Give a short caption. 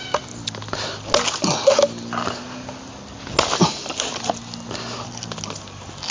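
A vakkathi (Kerala billhook) chopping into the husk of a young coconut to open it.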